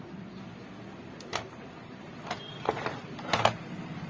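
Several short, sharp clicks and taps, unevenly spaced, the loudest pair near the end: hand tools and parts handled on a workbench during capacitor replacement on a TV circuit board. A faint steady hum runs underneath.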